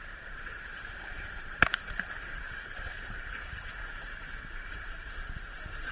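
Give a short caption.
Steady, muffled water noise from a camera held at the surface of an indoor swimming pool.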